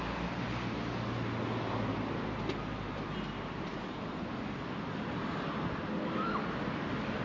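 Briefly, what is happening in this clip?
Street traffic: cars driving along a city road, their engine hum swelling and fading as they pass.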